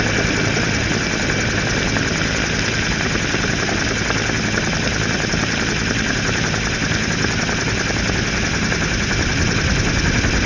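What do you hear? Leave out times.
Helicopter in flight, heard from beside its open cabin door: steady rotor and engine noise with a thin high whine over it.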